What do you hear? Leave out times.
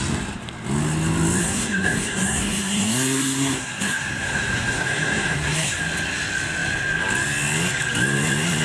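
Vintage enduro motorcycle engines revving up and down as the bikes accelerate and shift on a dirt course, the pitch rising and falling again and again.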